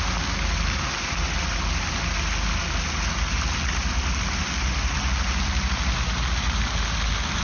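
Fountain jets splashing into the basin in a steady rush of water, with wind rumbling on the microphone.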